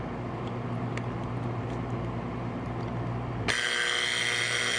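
Ingraham-made Wards model 9520 electric alarm clock going off: after a steady low hum, its alarm buzzer cuts in suddenly about three and a half seconds in and keeps buzzing loudly.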